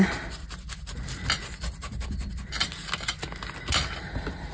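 A sheet of tea-dyed paper crinkling and rustling as hands fold and crumple it, with scattered sharp crackles, the loudest just before the end.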